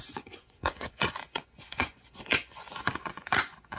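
Plastic Blu-ray cases and a clear plastic protective case being handled: a run of sharp plastic clicks and knocks with light rustling between, the loudest click about three seconds in.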